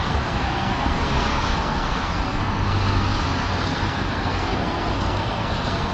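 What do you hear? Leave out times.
Steady road and engine noise heard from inside a stopped car through a dashcam's microphone, with a low hum underneath.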